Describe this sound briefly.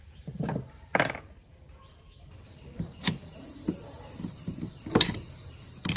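Irregular metal clinks, taps and scrapes as a screwdriver works at an electric planer's metal motor housing and handle during disassembly, with a few louder knocks.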